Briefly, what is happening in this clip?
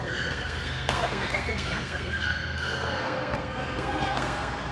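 Badminton rally: several sharp racket hits on a shuttlecock, echoing in a large hall, with voices.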